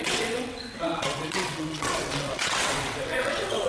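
Badminton rally: several sharp racket strikes on the shuttlecock, the loudest nearly three seconds in, echoing in a large sports hall, with players' voices between them.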